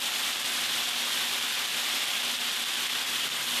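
Chicken stock sizzling steadily in a hot nonstick pan of toasted arborio rice, a first ladle of liquid being absorbed at the start of cooking risotto.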